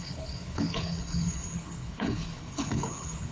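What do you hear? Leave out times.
Computer mouse and keyboard clicking.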